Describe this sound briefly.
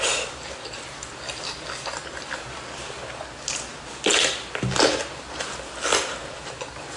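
Close-up eating of crunchy food: soft chewing.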